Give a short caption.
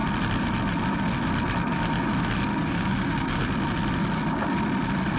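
Steady wind rush over the bike-mounted camera's microphone, mixed with tyre noise from a road bike coasting downhill at speed. A faint steady hum runs through the rushing.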